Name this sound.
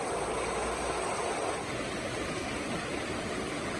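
stream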